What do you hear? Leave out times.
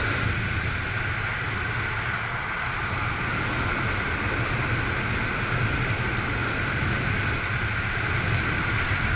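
Steady wind rushing over the camera microphone of a parachutist descending under canopy.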